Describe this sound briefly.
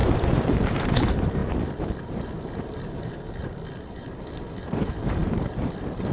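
Wind buffeting the microphone of a bike-mounted camera as the bicycle rides at speed.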